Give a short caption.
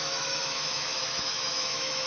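SNAPTAIN S5C toy quadcopter's small electric motors and propellers whining steadily in flight.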